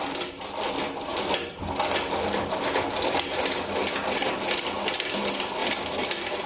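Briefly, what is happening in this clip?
Table height-adjustment crank of a Stahlmann combination jointer-thickness planer being turned by hand, its mechanism rattling and clicking rapidly without a break. It sounds really odd.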